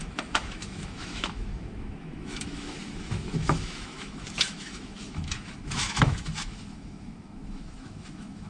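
Handling noise from soccer boots with rubber turf soles being picked up, turned over and set down by gloved hands: scattered light knocks and rubs, the loudest a little past the middle, over a steady low hum.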